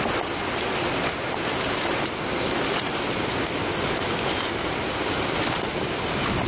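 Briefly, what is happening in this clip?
Wood campfire burning in a steel fire ring: a steady rushing hiss with scattered crackles and pops, and a few dull knocks as split firewood is fed into it.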